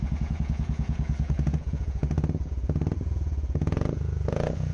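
Royal Enfield Bullet 350's single-cylinder engine running through an aftermarket Cobra silencer, with the catalytic converter still fitted: a steady low thump at idle, with a few short throttle blips in the second half. The note is deep and bassy.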